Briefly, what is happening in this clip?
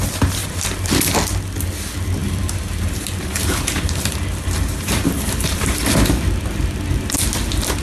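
Plastic courier mailer bag crinkling as it is handled, cut into with scissors and torn open, with many sharp crackles and clicks of the plastic.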